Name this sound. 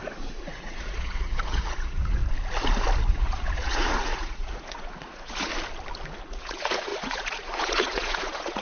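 canoe paddle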